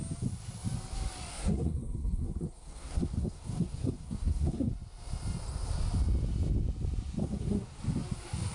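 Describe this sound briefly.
Walkera 4F200 RC helicopter in flight, its Turbo Ace 352 motor and rotor whining high, the pitch wavering up and down as the throttle and pitch change. A loud, uneven low rumble of wind on the microphone runs under it.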